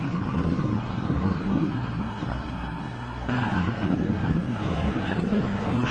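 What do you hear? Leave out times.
Outdoor field ambience dominated by wind buffeting the microphone, an uneven low rumble.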